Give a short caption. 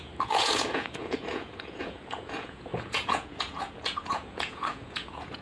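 Close-up chewing and crunching of pani puri, crisp fried puri shells filled with spiced water, with many small crunches throughout.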